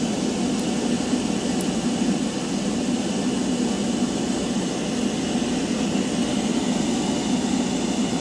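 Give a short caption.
Small electric motor running with a steady drone, switched on just before, during solder removal from the mouse's side-button switch.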